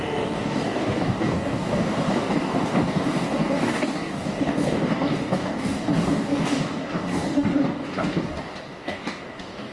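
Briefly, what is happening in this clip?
Southeastern Class 375 Electrostar electric multiple unit running through the station.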